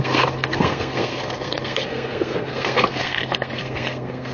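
Construction paper being folded and creased by hand: scattered soft crinkles and light taps over a low steady hum.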